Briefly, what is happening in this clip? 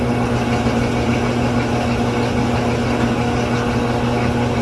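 Electrolux top-loading washing machine on its spin cycle, centrifuging wet sneakers. The motor and drum give a steady hum.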